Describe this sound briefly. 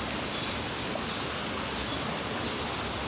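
Receding floodwater running across a park lawn in a steady rush.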